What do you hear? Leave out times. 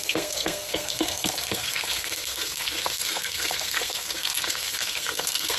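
Sliced shallots frying in hot oil in a wok, a dense crackling sizzle with a wooden spatula stirring.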